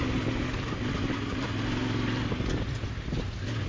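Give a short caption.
Adventure motorcycle riding along a dirt trail, its engine running steadily under a continuous rush of wind and tyre noise.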